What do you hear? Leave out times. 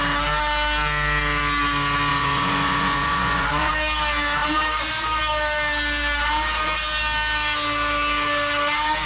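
Corded oscillating saw running continuously as it cuts away wood from a boat's hull planking to shape a scarf.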